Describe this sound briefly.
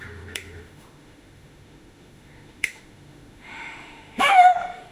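Small fluffy dog barking in play at another dog.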